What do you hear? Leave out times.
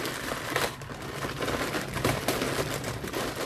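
Thin plastic carrier bags crinkling and rustling as hands bunch them together and wrap a rubber band around them, with irregular sharp crackles.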